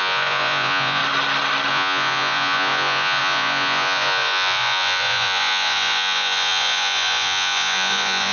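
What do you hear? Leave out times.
Electric angle grinder running steadily while a thin steel sickle blade is pressed against its disc and ground, throwing sparks.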